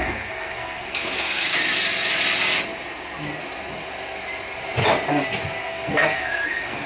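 Stick arc welder crackling and hissing for about a second and a half as a seam is laid on a steel exhaust muffler, followed by two sharp metallic knocks about a second apart.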